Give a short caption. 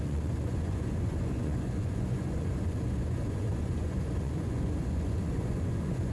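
Bryant gas furnace firing with all six burners lit and the inducer fan running.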